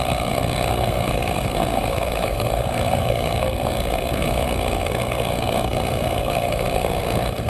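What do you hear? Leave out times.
Fuel-burning engine and spinning propeller of a Spacewalker radio-control model plane at high throttle through takeoff and climb-out, heard from a camera mounted right on its cowl.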